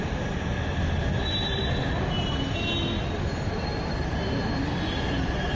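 Steady city background noise with a few faint, thin high-pitched squeals over it.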